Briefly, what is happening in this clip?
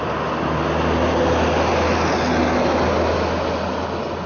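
Heavy road traffic passing on a highway.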